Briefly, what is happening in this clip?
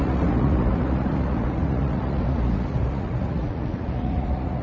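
Steady road traffic noise.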